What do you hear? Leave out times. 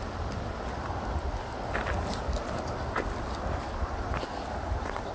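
Footsteps on a dry dirt trail, crunching on dry grass and twigs, over a steady low rumble.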